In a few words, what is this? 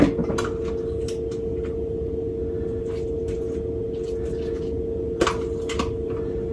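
kitchen utensil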